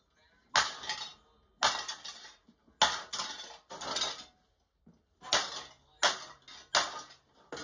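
Smashing an HPM ceiling fan: a golf club and a stamping shoe strike its motor housing and bent blades. About eight sharp, irregularly spaced hits, each followed by a short metallic clatter.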